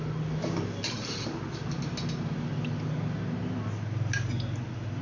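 Kitchen utensils clinking against dishes and pans, with sharp clinks about a second in and again near the end, over a low steady hum.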